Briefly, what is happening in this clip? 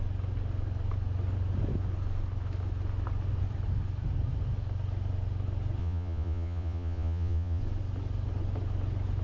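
Motorcycle engine running steadily at low speed, a constant low drone.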